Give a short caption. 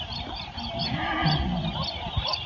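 A flock of birds chattering continuously, many short overlapping calls, over a low irregular rumble.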